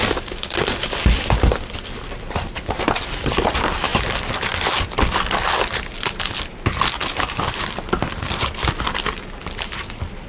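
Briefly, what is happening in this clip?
Foil wrappers of trading-card packs crinkling and tearing as the packs are handled and ripped open by hand, a continuous run of crackles and rustles with frequent sharp snaps.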